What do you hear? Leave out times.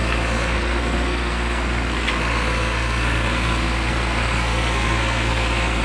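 A JCB 3DX backhoe loader's diesel engine runs steadily while the backhoe digs soil out of a loaded tractor trailer.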